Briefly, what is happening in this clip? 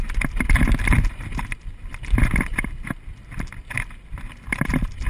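Mountain bike riding down a rough dirt trail.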